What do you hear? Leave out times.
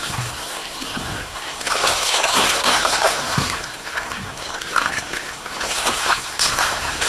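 Small waves lapping and trickling against a boat hull, steady and quiet.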